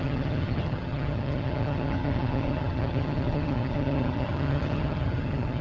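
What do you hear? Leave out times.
Kawasaki Mule Pro FXR side-by-side under way on a gravel dirt trail: its three-cylinder engine running at a steady cruise with a constant hum, over a heavy low rumble from the tyres and wind.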